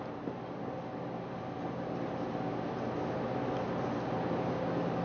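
Steady background hum and hiss of the room, with a faint knock about half a second in.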